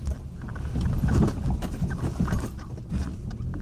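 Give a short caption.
Cabin sound of a 4x4 crawling over a rough, rutted off-road track: a low engine rumble with repeated knocks and rattles as the car jolts over bumps.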